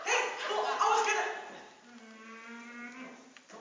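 A person imitating a cow's moo: loud, sliding vocal calls, then one long, steady low moo in the second half.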